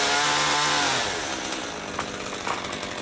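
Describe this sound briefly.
Chainsaw running while the top of a beech tree is cut out.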